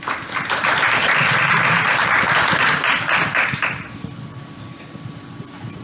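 Audience applauding, a crowd of hands clapping that swells and then dies away about three and a half seconds in.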